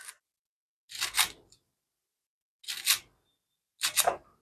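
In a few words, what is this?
knife chopping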